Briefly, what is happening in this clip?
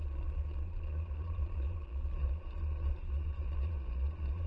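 Wind buffeting the microphone of a body-mounted action camera on a road bike riding at speed: a loud, steady low rumble with a faint steady hum above it.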